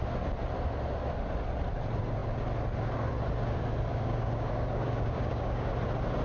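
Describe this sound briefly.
Yamaha MT-07's parallel-twin engine running under way, its note stepping up and down a few times with the throttle, under steady wind and road noise on the microphone.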